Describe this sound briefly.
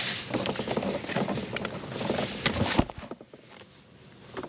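Rustling, scraping and knocking of grocery cartons being packed by hand into the wire basket of a portable 12-volt car fridge, with a paper grocery bag rustling.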